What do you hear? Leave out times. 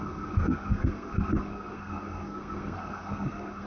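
Computer keyboard keystrokes and mouse clicks picked up as low thumps.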